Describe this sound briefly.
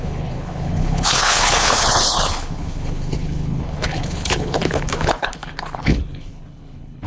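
Car tyre rolling slowly over small objects and crushing them, with crunching, cracking and scraping over the low hum of the car's idling engine.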